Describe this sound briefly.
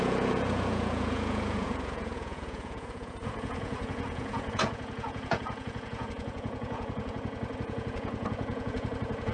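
Bandsaw sawmill's gas engine running steadily.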